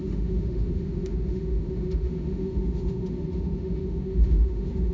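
Cabin noise of an Airbus A320 taxiing: the engines running at idle with a steady hum over a low rumble, and a low bump about four and a half seconds in as the wheels roll over the taxiway.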